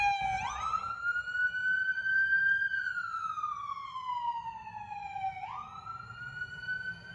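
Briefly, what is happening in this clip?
Police car siren wailing.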